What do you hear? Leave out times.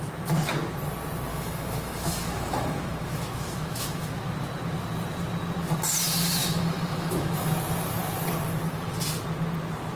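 Steady low hum of running print-shop machinery.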